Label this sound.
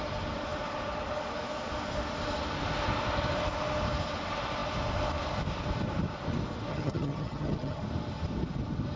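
electric locomotive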